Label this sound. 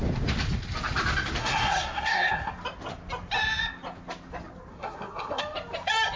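chicken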